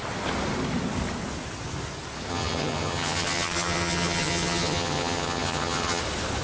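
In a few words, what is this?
ocean waves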